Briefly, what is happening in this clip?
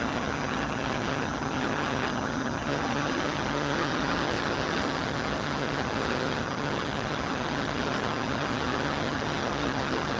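Electric motor and propeller of a Bixler 2 RC plane in flight, a Turnigy D2826 brushless outrunner turning an 8x5 prop, heard from a camera on the plane: a steady drone under heavy wind rush.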